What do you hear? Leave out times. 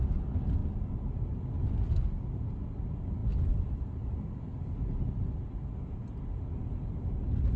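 Road noise inside a moving car's cabin: a steady low tyre and engine rumble, with occasional short thumps as the tyres cross cracked, patched asphalt.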